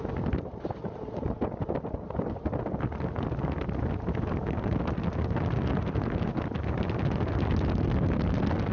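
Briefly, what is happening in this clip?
Wind rushing over the microphone at the open front window of a vintage trolley car running at speed on the rails, with rapid flapping and rattling.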